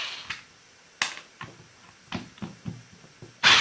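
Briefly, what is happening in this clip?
Cordless electric screwdriver backing screws out of a cordless drill's plastic housing.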